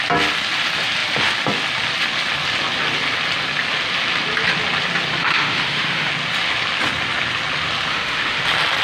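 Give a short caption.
Meat and vegetables sizzling steadily in a metal wok as they are stir-fried. Occasional sharp knocks and scrapes of the stirring utensil against the wok cut through the sizzle.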